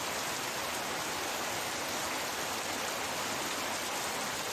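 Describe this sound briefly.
Heavy rain falling steadily, an even, unbroken hiss of downpour on surfaces.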